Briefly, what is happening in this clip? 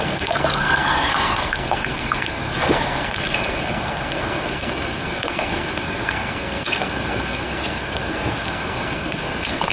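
Hands sloshing and splashing through shallow muddy water, in irregular splashes with trickling water between them.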